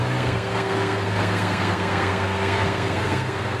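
Lamborghini Aventador SVJ's V12 engine running steadily at low revs with a deep, even drone.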